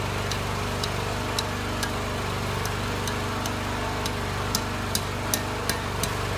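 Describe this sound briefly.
Hand hammer striking a red-hot half-inch steel rod on an anvil as it is bent into a U-shaped anchor. The strikes are sharp, irregular and come in runs, over a steady machine hum.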